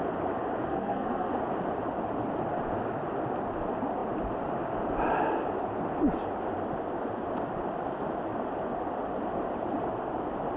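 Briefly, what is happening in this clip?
Shallow mountain river rushing over stones in a riffle, a steady rush that cuts in suddenly after a moment of silence.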